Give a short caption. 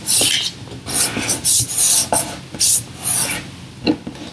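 Fingers rubbing along a fold in a sheet of printer paper to crease it.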